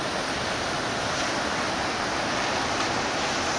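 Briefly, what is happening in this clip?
Steady rushing noise from the MSC Bellissima cruise ship moving slowly past close by: water washing along its hull, blended with the ship's running noise.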